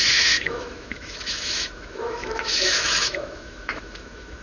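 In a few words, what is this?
spray can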